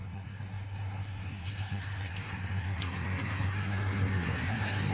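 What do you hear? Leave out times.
Pakistan Railways express passenger train: the diesel locomotive's low engine hum grows louder as it approaches.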